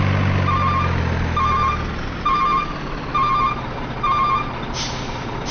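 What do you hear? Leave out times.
Heavy truck diesel engine idling steadily, with two abrupt jumps in the sound.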